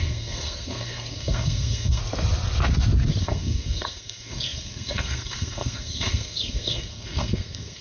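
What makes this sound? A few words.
metal gate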